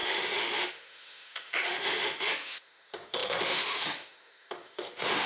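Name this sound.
knife sharpener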